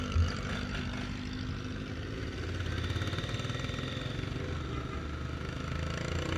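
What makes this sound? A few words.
motorcycle engine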